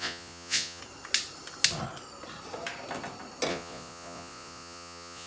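Spark igniter of a gas hob clicking four times, about half a second apart, as a burner is lit, followed by a softer knock.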